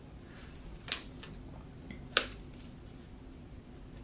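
Small handling sounds of a plastic stencil sheet and pen on a planner page: a soft tap about a second in and a sharp click a little after two seconds.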